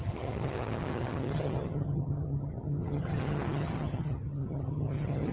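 Small waves breaking and washing up a beach, the hiss of the surf swelling and fading about three times, with wind rumbling on the microphone.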